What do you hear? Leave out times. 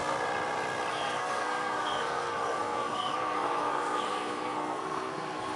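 Saito 72 four-stroke glow engine of a radio-controlled Sig Kadet Senior model airplane running in flight.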